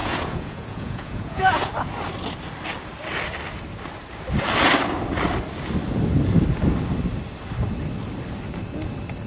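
Wind buffeting the microphone in uneven gusts, with faint distant voices.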